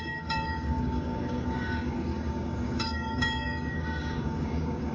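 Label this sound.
locomotive bell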